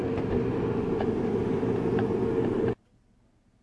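Steady mechanical hum with a constant low whine and a few faint ticks, cutting off abruptly about three seconds in.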